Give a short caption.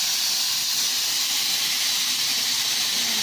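CNC plasma cutting torch running on aluminium.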